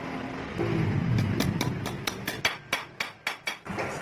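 Rapid hammer taps on the steel axe head: about a dozen sharp metallic knocks at roughly five a second.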